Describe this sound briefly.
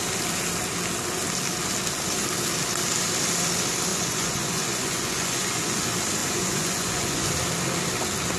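Whole flattened chickens sizzling on a barbecue grill: a steady, even hiss of fat and juices on the hot grates.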